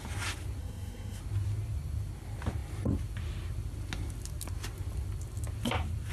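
Pliers gripping and twisting a rubber power steering return hose off its aluminium pipe end, giving scattered sharp clicks and creaks. The sharpest comes about three seconds in, and a few more come near the end.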